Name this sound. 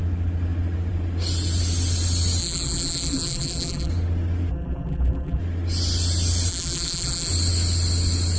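shushing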